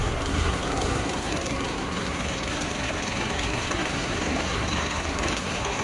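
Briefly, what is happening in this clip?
A 1994 5,000-gallon jet fuel truck's engine idling steadily.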